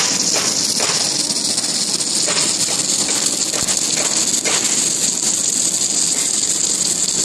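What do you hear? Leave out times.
Automatic submerged-arc welding head running a weld along a steel plate under granular flux: a steady high hiss with scattered crackles and clicks.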